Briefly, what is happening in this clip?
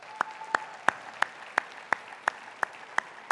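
Audience applauding.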